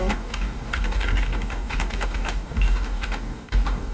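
Computer keyboard keys being tapped in a quick, irregular run of clicks.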